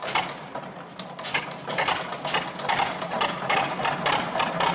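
Saunderson Universal Model G's two-cylinder petrol/paraffin engine idling with a slow, even exhaust beat, about three beats a second.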